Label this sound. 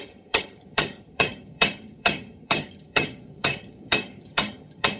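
hammer and anvil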